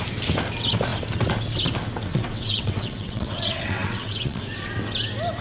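Hoofbeats of a reining horse running across soft arena dirt, a quick, steady run of hoof strikes.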